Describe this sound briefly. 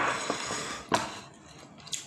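Plates and tableware clinking and knocking on a table while food is handled by hand on the plate, with a few sharp clicks and rustling between them.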